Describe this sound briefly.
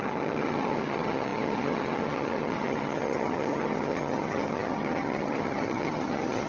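Kubota combine harvester running steadily while its unloading auger pours grain, a dense even mechanical rattle with a hiss over it.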